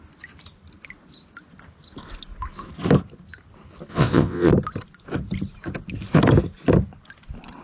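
A Hobie kayak's hull and deck gear knocking and thumping about five times as rope and gear are handled on board.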